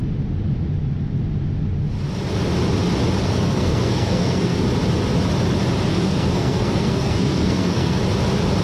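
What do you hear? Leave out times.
John Deere S780 combine harvesting corn.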